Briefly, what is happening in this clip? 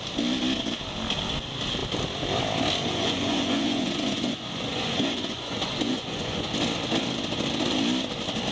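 Enduro dirt bike engines revving up and down over and over as they are ridden along a rough trail, heard close up from on board, with short knocks and rattles from the bike over bumps.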